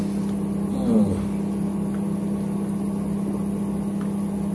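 Microwave oven running with a steady low hum, heating a dish on medium power. About a second in, a short sound falls in pitch over it.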